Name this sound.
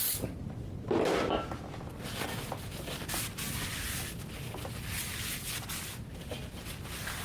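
brake cleaner spray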